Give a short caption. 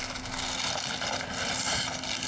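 Shop interior sound.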